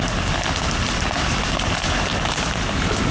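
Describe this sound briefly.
Water dripping off the trees after rain, an irregular patter of drops on the leaf litter.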